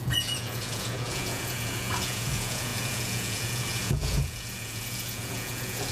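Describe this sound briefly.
Sink tap running.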